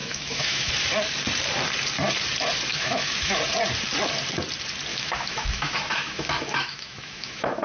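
Minced garlic sizzling in hot oil and melted sugar in a frying pan, stirred with a wooden spatula that scrapes and clicks against the pan. The stirring stops and the sizzle quietens about seven and a half seconds in.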